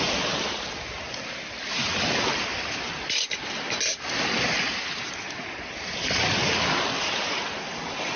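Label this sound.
waves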